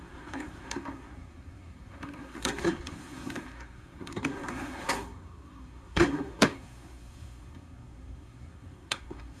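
Sanyo VWM-900 VCR's tape mechanism whirring and clattering in several short runs as it ejects a VHS cassette, with a faint falling whine. Then come two sharp plastic knocks, the loudest sounds, as the cassette is set down on top of the machine, and a single click near the end.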